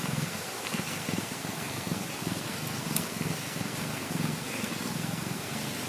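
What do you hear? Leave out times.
Maine coon mother cat purring steadily while nursing her kittens, a low purr that swells and fades with each breath.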